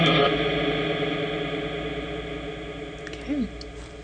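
Phasma Box ITC app output: a steady drone of layered tones that slowly fades, with a brief rising-and-falling glide about three and a half seconds in. It is taken as a spirit answering "A few of them."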